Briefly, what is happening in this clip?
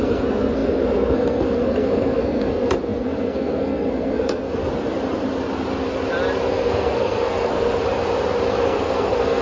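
2019 Ram Limited pickup's 5.7-litre Hemi V8 idling with the hood open, a steady hum.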